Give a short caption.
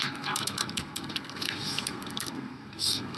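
Typing on a computer keyboard.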